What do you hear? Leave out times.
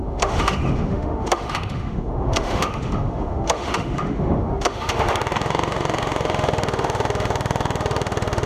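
Honda single-cylinder gas engine on a new pressure washer being pull-started cold with the choke out.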